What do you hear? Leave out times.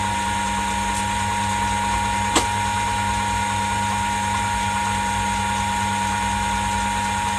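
An old lathe's electric motor starting up.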